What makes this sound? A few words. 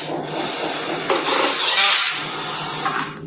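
cordless drill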